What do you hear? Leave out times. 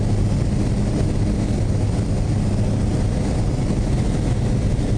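Light propeller plane's engine and propeller droning steadily, heard from inside the cabin.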